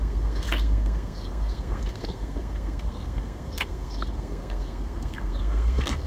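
Wet mouth sounds of people sucking and licking ice lollies, with a few sharp lip smacks over a low steady rumble.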